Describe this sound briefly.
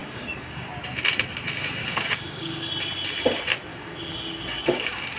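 Stick (arc) welding on steel: the arc crackles and sizzles in three short runs, broken off and struck again, with a few short sharp knocks between.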